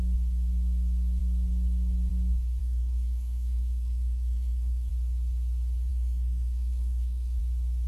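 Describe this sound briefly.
Steady low electrical hum with a stack of even tones.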